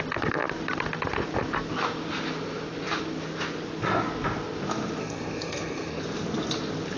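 A quick run of clicks and knocks as things are handled at a stainless steel sink, one more knock about three and a half seconds in, then the kitchen tap running faintly as a knife blade is rinsed under it.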